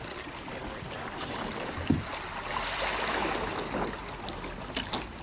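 Water washing and lapping along the hull of a small sailing dinghy as it sails close past, with wind noise; the wash swells a little past the middle. A brief low knock about one and a half seconds in and a few light clicks near the end.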